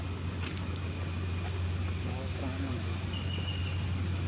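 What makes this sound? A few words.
engine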